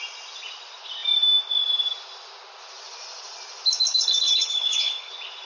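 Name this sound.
bird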